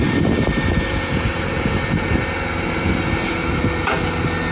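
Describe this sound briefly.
Flatbed tow truck's engine running steadily in the background while tie-down hardware clinks and clanks now and then as the car is secured on the bed.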